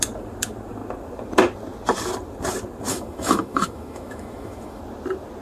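Three sharp clicks of an inline cord switch being flicked, then a run of plastic clicks and short rubbing scrapes as the LED bulb is gripped and twisted by hand.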